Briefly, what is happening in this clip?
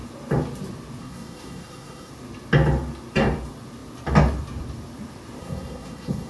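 A spatula scraping and knocking against a frying pan as garlic is stirred in hot olive oil, in scattered clatters, some in quick runs of several strokes, over a low steady background.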